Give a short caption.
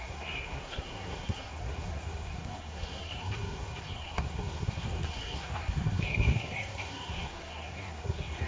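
Small birds chirping and twittering in short, high notes throughout, over a steady low hum.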